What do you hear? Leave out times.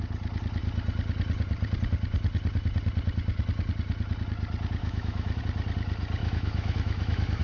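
Royal Enfield Interceptor 650's 648 cc parallel-twin engine heard through its stock chrome silencers.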